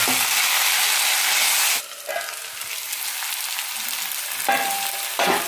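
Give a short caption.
Chicken chukka sizzling as it roasts in oil in a kadai, stirred and scraped with a metal spatula, with scattered clinks of the spatula on the pan.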